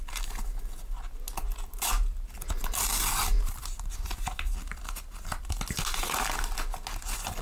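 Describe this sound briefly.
A Panini sticker packet being torn open by hand, its wrapper crinkling, with the stickers inside rustling as they are pulled out. It comes as short, irregular spells of tearing and rustling.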